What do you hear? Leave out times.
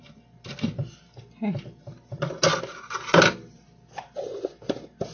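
A spoon scraping and clinking inside a jar of almond butter in short, irregular strokes.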